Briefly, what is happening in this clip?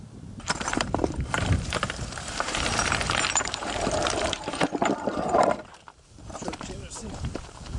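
Loose stone and marble fragments clattering and knocking as people step over demolition rubble and handle broken marble plaques.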